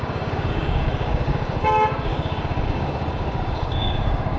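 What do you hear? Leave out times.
City traffic heard from a moving motorcycle: a steady engine and road rumble with several short vehicle-horn toots.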